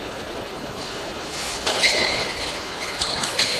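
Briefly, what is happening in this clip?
Table tennis rally: the ball striking rackets and the table in a run of sharp knocks, each with a short ringing ping.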